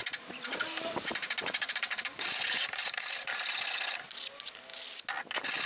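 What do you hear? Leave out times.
Plywood disc edge being hand-sanded with a wooden sanding stick: rapid back-and-forth rasping strokes.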